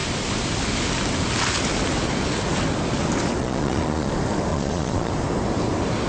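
Ocean surf washing up the beach, a steady rushing noise, with wind buffeting the microphone.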